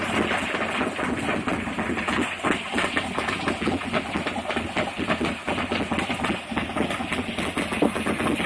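Ford 408 cubic-inch Windsor small-block V8 with a solid roller camshaft, idling through a side-exit exhaust; the exhaust pulses come unevenly.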